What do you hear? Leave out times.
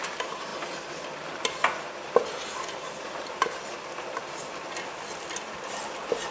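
Wooden spatula scraping and knocking against the inside of a metal cooking pot as the pot is emptied, with scattered light clinks and taps of metal.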